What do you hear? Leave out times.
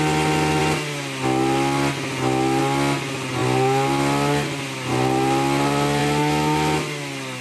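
Maruyama MKF330 brush cutter's 33 cc two-stroke engine (38 mm bore) being revved.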